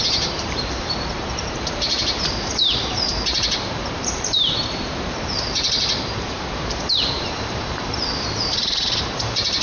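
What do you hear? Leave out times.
Small birds calling.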